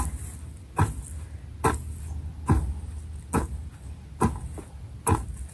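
Garden hoe chopping into the soil: seven strikes at a steady pace of just over one a second.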